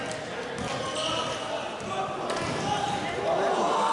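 Indistinct chatter of many voices in a large gymnasium, with a few sharp knocks among it.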